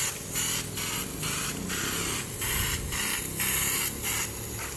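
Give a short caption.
Compressed-air paint spray gun hissing in repeated on-off bursts as its trigger is pulled, spraying a paint finish.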